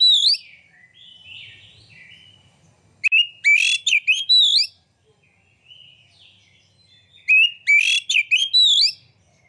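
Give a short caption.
Male oriental magpie-robin (kacer) singing in full voice.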